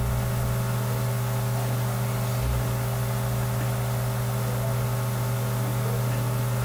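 A steady machine-like hum with a deep, even tone, and a soft low thump about three seconds in.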